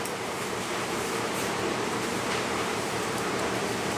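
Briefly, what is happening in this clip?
Steady, loud machine hiss with a constant low hum, unchanging throughout.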